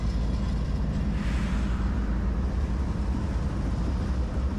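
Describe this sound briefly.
A lash-up of diesel-electric freight locomotives rolling past close by: a loud, steady low rumble of engines and wheels on rail.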